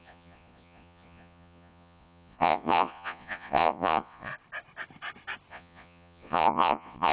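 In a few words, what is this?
dog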